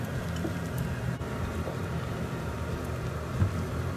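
Thin flatbread dough frying in a pan of hot oil: a steady sizzle with fine crackling, over a low steady hum. A soft knock near the end.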